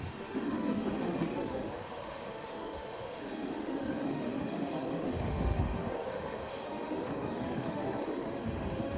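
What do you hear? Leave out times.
Railroad tank cars of a freight train rolling past close by.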